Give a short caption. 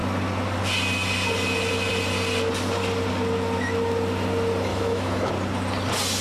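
Hurdle two-headblock circular sawmill running: a steady low drone of the mill's drive.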